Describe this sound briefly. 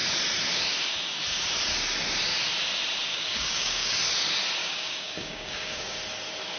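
Canister vacuum cleaner running, its suction hiss swelling and easing several times as the floor nozzle is pushed over a wooden floor, with a few light knocks.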